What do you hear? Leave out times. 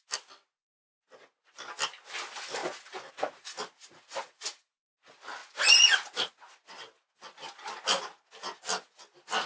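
Livestock being fed in a wooden barn: a run of short, irregular rustles and knocks of feed and pails being handled.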